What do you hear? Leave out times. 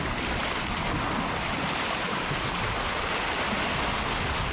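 Sea waves washing against shoreline rocks, with wind buffeting the microphone as a steady low rumble.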